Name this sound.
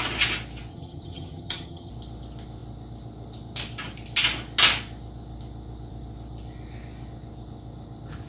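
bouillon chunks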